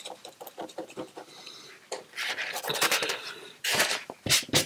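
Watercolour brush rubbing and scratching in short strokes on watercolour paper, then a paper towel crinkling as it is handled near the end.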